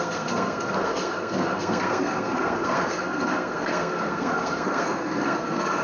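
Machinery of a working traditional windmill turning: a steady rumble from the millstones, with irregular wooden knocks about once a second.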